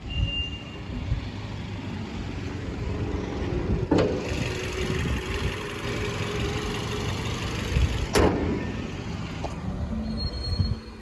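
Toyota Vios's four-cylinder VVT-i petrol engine idling steadily, with two sharp knocks, about three and a half and eight seconds in, the second the louder.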